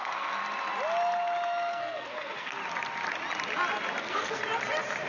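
Large concert crowd cheering and screaming, with one close voice letting out two long, held squeals, one right at the start and another lasting about a second from about a second in.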